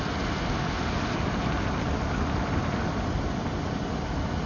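10,000 BTU portable air conditioner running with its fan on high, a steady rush of cold air from its front vent close by.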